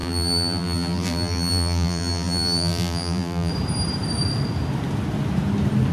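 A steady high-pitched squeal, held for about five seconds before fading, over a low background rumble, with a couple of faint clicks.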